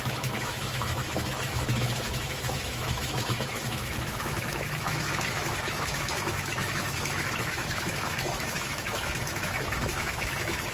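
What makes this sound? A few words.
pool water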